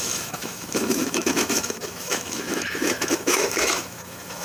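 Hands handling and opening a cardboard shipping box: soft scraping and rustling of the cardboard, then two sharp clicks about three and a half seconds in.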